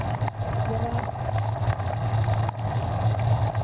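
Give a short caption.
Steady rumbling noise of a mountain bike riding fast on a dry dirt track: tyres on loose dirt and wind over a rider-mounted action camera, unbroken by any sudden knocks.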